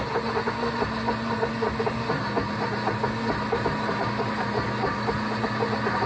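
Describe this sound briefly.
Pampered Chef Deluxe Cooking Blender running on its Grind setting, its motor going steadily as the blades grind a wedge of hard cheese (Romano/Parmesan) into fine crumbs.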